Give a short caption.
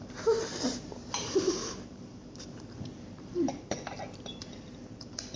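Metal forks clinking and scraping on a plate while instant ramen noodles are slurped.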